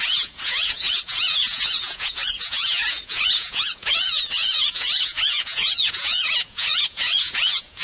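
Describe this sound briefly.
Bird-lure recording (suara pikat): a dense, unbroken chatter of many rapid, high, squeaky chirps from small birds, used to draw wild birds in.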